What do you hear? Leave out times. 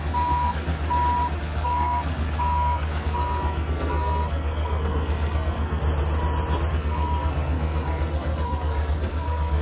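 Ingersoll Rand SD-110D road roller's diesel engine running steadily as the machine drives.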